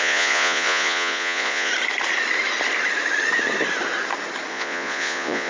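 Toy RC side-by-side, a 12.8-volt 4x4, driving along: its electric motors and plastic gearbox give a steady, slightly wavering high whine over a hiss, with a few light knocks.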